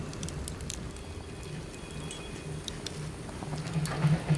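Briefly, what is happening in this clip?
Charcoal fire burning.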